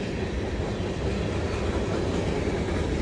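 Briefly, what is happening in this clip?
Mixed freight cars of a Canadian Pacific train (covered hoppers, tank cars, a gondola) rolling past: a steady rumble and clatter of steel wheels on rail.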